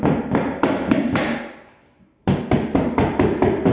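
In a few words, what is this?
mallet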